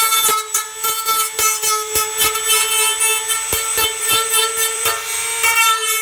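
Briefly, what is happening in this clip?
Dremel rotary tool spinning a sanding drum against the edge of a steel oil pan's flange, smoothing rough metal edges.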